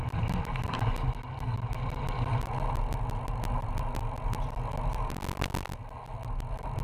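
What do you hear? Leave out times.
Wind buffeting the microphone of a bicycle-mounted action camera while riding: a loud, steady low rumble, with frequent small irregular clicks and rattles from the bike and mount over the road surface.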